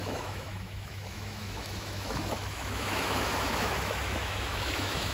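Sea waves washing on the shore, one wave swelling louder from about two and a half seconds in, over a steady low rumble.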